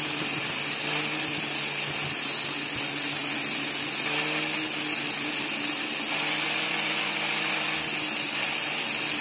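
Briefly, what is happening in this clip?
A grinder spinning an old tile-cutting disc, running steadily at constant speed with a continuous grinding hiss over the motor hum as it sharpens the teeth of a bandsaw blade.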